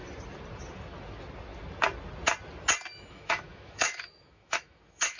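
Small hammer striking the loosely refitted flywheel nut on the crankshaft of a Stihl MS170 chainsaw, to shock the flywheel off its taper. There are eight sharp metallic blows, starting about one and a half seconds in and coming roughly two a second, each with a short ring. The flywheel has not yet come free.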